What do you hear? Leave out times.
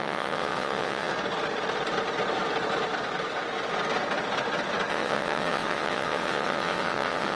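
Metal parts clinking and knocking as a roller and its shaft are handled.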